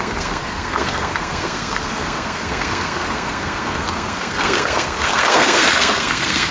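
Fast-flowing river water rushing steadily, with a brief louder rush of water about five and a half seconds in.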